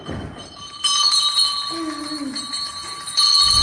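A small bell ringing inside a cardboard box as the box is moved, starting sharply about a second in and ringing on with clear high tones for a couple of seconds. A low rumble comes in near the end.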